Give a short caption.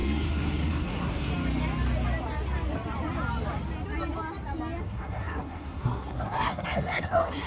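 Chatter of voices around a street-food stall.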